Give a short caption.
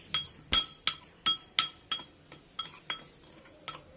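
Steel spoon clinking against a glass bowl as it stirs a dry spice mix.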